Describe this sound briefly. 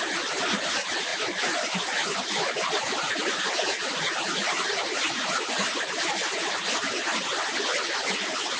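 Steady, even hiss with no distinct knocks, steps or voices.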